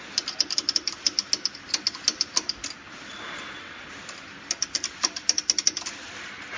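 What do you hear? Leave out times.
A ratchet wrench clicking in quick runs, several times over, as the bag clamps of a pouch packing machine are adjusted by hand.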